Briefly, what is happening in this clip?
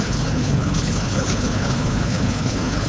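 Engine of an open off-road buggy running while it drives along a dirt track. The low engine note holds steady and eases off and picks up again a few times.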